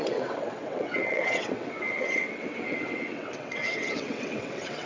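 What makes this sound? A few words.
reversing alarm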